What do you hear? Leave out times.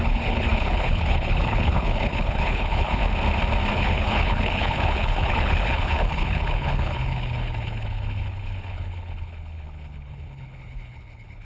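MEV Rocket track car heard from on board, running hard with loud wind rush.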